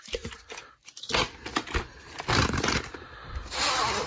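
A cardboard VHS slipcase being handled, with a few sharp clicks and knocks. Near the end there is a short scraping hiss as the plastic cassette slides out of the sleeve.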